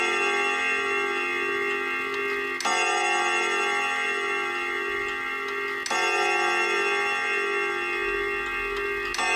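1970s Silco chime wall clock's hammers striking its steel chime rods, one strike about every three seconds, each one ringing on until the next: the slow, evenly spaced count of the hour.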